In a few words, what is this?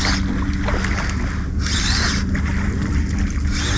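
water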